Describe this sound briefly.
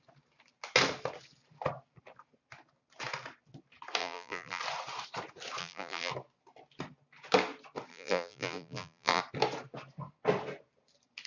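Hands opening a trading-card box and its packs: plastic and pack wrappers crinkling and tearing in irregular bursts, with a few knocks of cardboard and cards.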